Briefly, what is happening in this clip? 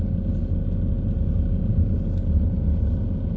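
Car cabin noise while moving slowly in traffic: low engine and road rumble.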